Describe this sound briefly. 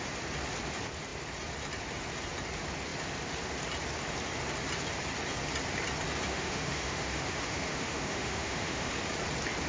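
Rain falling steadily, a dense even hiss.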